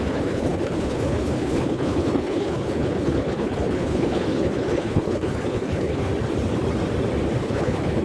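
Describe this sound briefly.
Freight train of tank wagons rolling past, a steady unbroken rumble of steel wheels on the rails.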